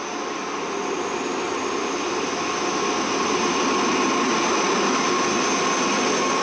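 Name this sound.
freight train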